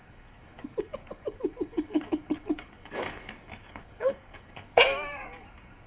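Kitten clambering on a fabric curtain: small claw ticks and rustles on the cloth, with a quick run of about a dozen short, pitched sounds a second in. About five seconds in a sharp thump as it drops to the floor, followed at once by a falling cry.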